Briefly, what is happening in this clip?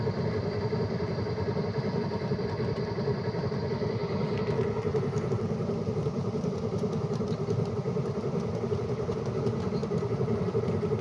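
Battery-powered ride-on miniature steam locomotive running along the track: a steady rumble of wheels on the rails with the electric drive's whine on top.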